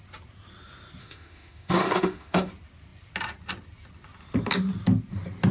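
Sharp metallic clicks and clinks of brass rifle cases against the shell holder and steel parts of a single-stage reloading press. The press ram then clunks as it runs a case up into the sizing die, and the clicks come louder and closer together near the end.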